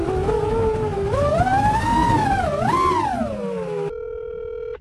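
FPV quadcopter's brushless motors and propellers whining, the pitch rising and falling with the throttle. About four seconds in this cuts off suddenly to about a second of a steady phone tone as a call is placed.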